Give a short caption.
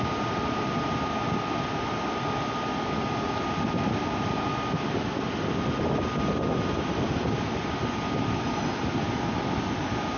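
Electric trains in a station: the hum and rumble of a train's traction motors as it runs in and slows.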